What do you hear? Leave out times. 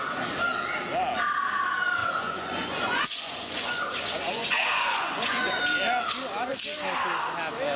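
Sharp, sudden swishes and slaps of a wushu sword routine, a few separate strokes, over a steady bed of crowd chatter in a large gym hall.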